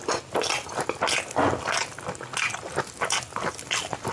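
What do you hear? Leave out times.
Close-miked chewing of oily biryani and curry eaten by hand: an irregular run of wet mouth clicks, smacks and bites.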